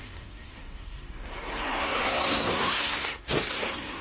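Electric motor and drivetrain whine of a radio-controlled scale crawler truck driving through snow, swelling as it speeds up and nears, with a sharp knock about three seconds in.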